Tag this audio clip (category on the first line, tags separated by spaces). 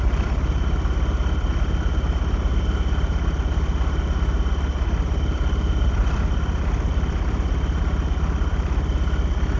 Sound effects > Other mechanisms, engines, machines
engine machine motor motor-cycle